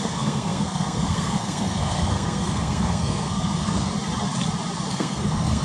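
Steady low drone of a fishing boat's engine, heard through a constant hiss of wind and choppy sea.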